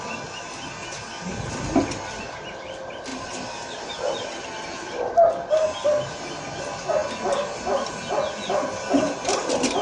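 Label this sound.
dog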